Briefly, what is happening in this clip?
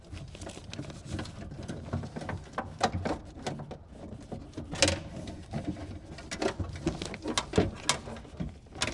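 Irregular clicks, knocks and rattles of hands working inside a car door cavity, freeing the door lock unit and its cables, over a steady low hum.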